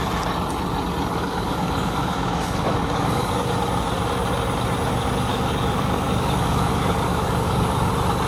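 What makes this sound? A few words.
truck engine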